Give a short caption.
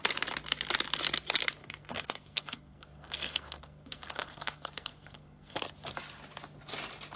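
Thin plastic packaging bags crinkling and crackling irregularly as small jewellery and hair accessories are handled and unwrapped.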